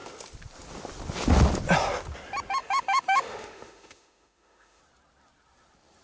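A loud rustle of movement close to the microphone, then a quick run of five short, evenly spaced goose honks.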